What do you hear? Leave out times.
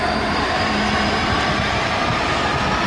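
Class 66 diesel-electric locomotive with a container freight train in the distance, its two-stroke V12 engine running with a note that rises slowly as the train comes on.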